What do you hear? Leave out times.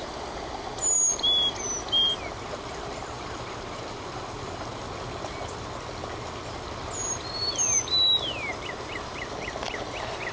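Carolina chickadee chick-a-dee calls played through an iPhone speaker from the Merlin Bird ID app: a high note sliding down.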